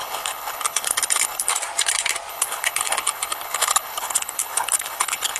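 Pliers crimping and bending the jagged cut rim of a corrugated steel can: a rapid, irregular run of small metallic clicks and scrapes as the sharp edge is flattened down.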